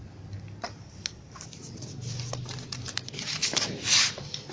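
Sharp plastic clicks and knocks as a stroller's swivel front-wheel assembly is handled and fitted onto the leg, with a brief, louder rustling scrape about four seconds in.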